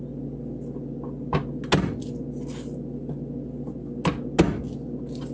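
A head of garlic being pressed and broken into cloves by hand on a plastic cutting board: a few sharp knocks on the board in two close pairs, about two seconds apart, over a steady low hum.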